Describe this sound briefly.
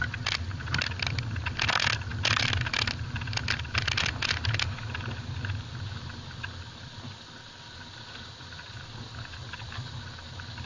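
Maruti Suzuki Vitara Brezza driving slowly over a rough gravel track: a low engine hum under frequent clicks and rattles from stones and the shaking car.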